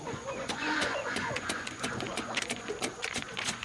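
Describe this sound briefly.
Dried corn kernels being scraped off the cob with a large knife blade and dropping onto a woven bamboo tray: a quick, uneven run of sharp clicks and crackles.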